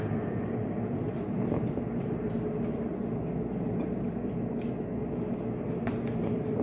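A person eating: faint chewing with a few soft clicks, over a steady low hum.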